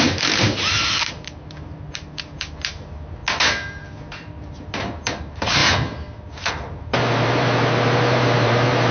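Cordless drill-drivers running in short bursts, with sharp clicks between them. About seven and a half seconds in, a small handheld rotary tool starts running steadily with a constant hum and hiss.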